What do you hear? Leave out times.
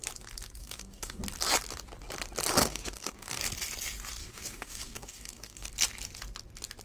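Foil wrappers of Topps Stadium Club baseball card packs being torn open and crinkled in the hands, in uneven stretches of crackling rustle with short pauses between.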